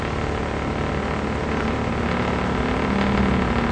neoscenes: noise on the corner
Melbourne VIC, Australia, 17 May